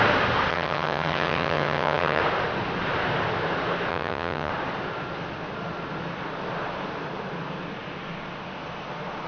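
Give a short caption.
Boeing 787-9 jet airliner rolling out after touching down on a wet runway.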